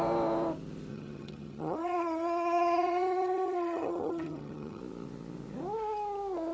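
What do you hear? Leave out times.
A cat giving three long, drawn-out yowls, the first the loudest and the last the shortest, with low growling between and after them: a threat yowl from a cat cornered by another cat.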